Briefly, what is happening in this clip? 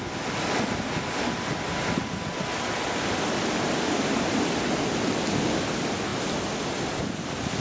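Strong, gusty wind buffeting the microphone over rough surf breaking. These are the tropical-storm-force winds of a passing hurricane's outer bands.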